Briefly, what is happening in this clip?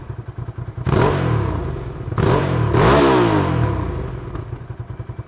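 Hyosung GV650's 647 cc V-twin engine, stationary, revved in quick throttle blips, mostly in clusters of two or three. Each rev rises and falls back to idle, with the engine idling between clusters.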